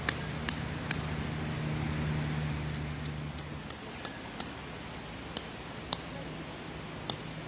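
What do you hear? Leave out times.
Metal tent pegs being hammered into the ground.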